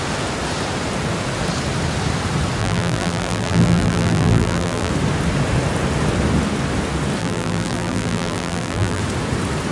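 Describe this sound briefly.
Steady rain with thunder.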